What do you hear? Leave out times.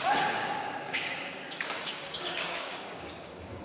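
Leather hand-pelota ball struck bare-handed and bouncing off the walls and floor of an indoor trinquet court: repeated sharp, echoing smacks at an irregular pace through a rally, with voices in the hall.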